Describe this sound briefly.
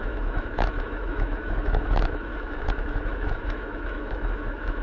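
Riding noise of a bicycle heard from a camera on the bike: a steady low rumble of wind and rolling tyres, broken irregularly by sharp clicks and knocks as the bike jolts over the pavement.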